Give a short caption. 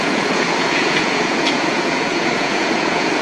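Steady rushing noise of road traffic, slowly fading.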